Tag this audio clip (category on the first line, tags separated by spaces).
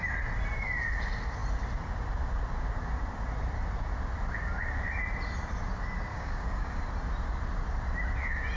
Soundscapes > Nature
raspberry-pi natural-soundscape nature field-recording alice-holt-forest phenological-recording meadow